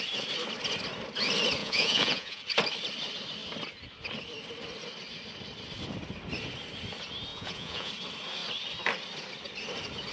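Clod Buster-style radio-controlled monster trucks racing on dirt, their electric motors and gears whining, rising and falling in pitch as they speed up and slow down. There is a sharp knock about two and a half seconds in and a lighter one near the end.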